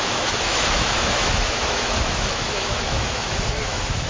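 Small waves washing up on a sandy beach, mixed with wind buffeting the microphone.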